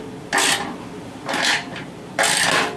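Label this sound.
ratchet wrench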